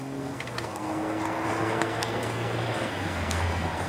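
A motor vehicle running close by: a steady engine hum with road noise that grows louder about a second in and eases slightly near the end.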